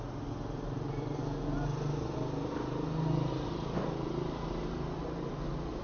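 A motor vehicle's engine running with a steady low hum, a little louder about three seconds in.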